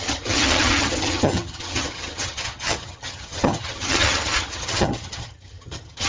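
Paper rustling and crinkling as a sheet is pulled out from under a clamped wooden glue-up, in several stretches, with three dull knocks against the bench or clamps.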